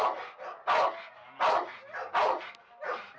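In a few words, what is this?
dog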